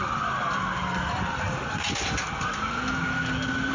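Emergency vehicle siren wailing, its pitch falling slowly and then rising again, with a brief rush of noise about two seconds in.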